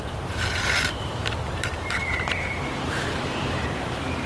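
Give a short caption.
Split spruce root cord being pulled through the punched holes of a birch bark container while stitching it.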